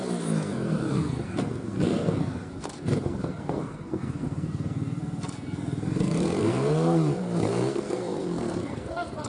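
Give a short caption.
Trials motorcycle engines revving in short blips that rise and fall as riders climb rock steps.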